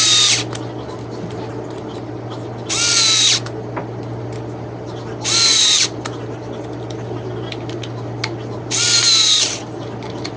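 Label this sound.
impact driver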